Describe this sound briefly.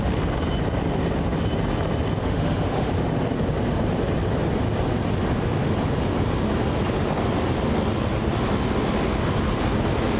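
Several helicopters flying past in formation, a steady drone of rotors and turbine engines.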